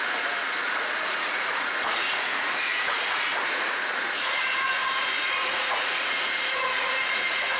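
Loud, steady sawmill machinery din: the chain conveyors of a lumber sorting table running and rattling, with a few light knocks of boards.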